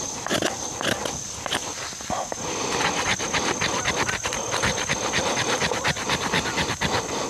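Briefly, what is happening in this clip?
Scattered sharp clicks and knocks of gear being handled.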